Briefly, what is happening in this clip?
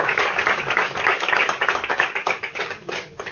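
A small audience applauding: dense clapping starts just after a poem ends, holds steady.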